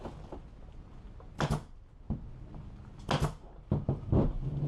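Staple gun driving staples through vinyl into a wooden seat base: three sharp shots at about one-and-a-half-second intervals, the first two each with a quick second snap, and fainter clicks between.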